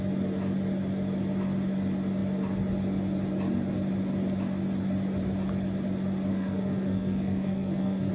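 Pot of vegetable and prawn curry simmering, a steady bubbling hiss over a constant low hum.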